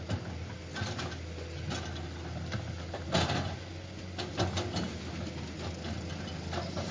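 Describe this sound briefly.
Komatsu hydraulic excavator running steadily, its diesel hum under a hydraulic whine that sags in pitch now and then as the arm and bucket take load.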